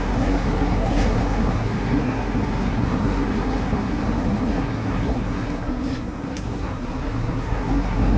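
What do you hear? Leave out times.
JCB 4CX backhoe loader's diesel engine running under load, its revs swelling and easing as the loader works, with a few sharp knocks.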